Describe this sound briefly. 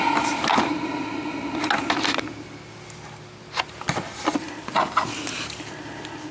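A metal euro lock cylinder being handled: scattered light clicks and knocks of metal on metal and on the work surface as it is set down and turned in the fingers.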